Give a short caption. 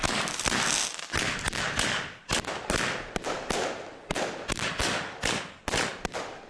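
Fireart Dramatic 30-shot fan cake firing.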